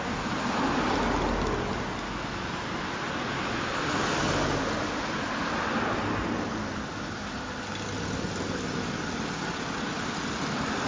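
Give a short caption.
Kawasaki Vulcan 400 Classic V-twin with a non-stock muffler running at idle.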